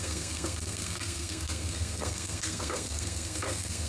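Chopped onion and garlic sizzling in hot oil in a non-stick frying pan while a spatula stirs them, scraping and clicking against the pan several times. A low steady hum runs underneath.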